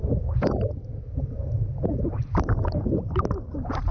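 Water sloshing and gurgling against a GoPro held half-submerged at the surface, with a steady low rumble and irregular splashes.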